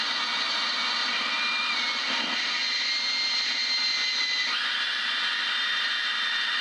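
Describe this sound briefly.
Electric-guitar noise from a Squier Telecaster run through a handmade effects pedal into a Vox amp: a loud, steady, dense hiss with high whistling feedback-like tones on top.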